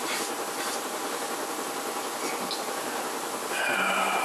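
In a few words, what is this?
pastel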